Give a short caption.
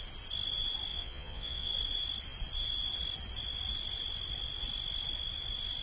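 Cricket trilling: one steady high-pitched trill, broken now and then by short gaps, over a constant high hiss.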